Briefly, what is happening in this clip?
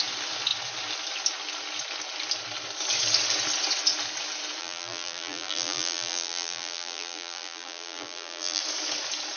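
Cornflour-coated fish pieces deep-frying in hot oil in a kadai: a steady sizzle peppered with small crackles and pops, swelling louder for a moment a few times.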